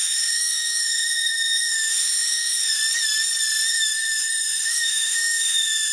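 Random orbital sander running on a painted walnut board, a steady high-pitched whine that wavers slightly partway through and cuts off abruptly near the end.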